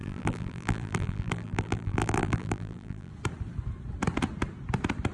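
Aerial fireworks display: a rapid string of sharp bangs and crackling pops over a low rumble, coming thickest about two seconds in and again near the end.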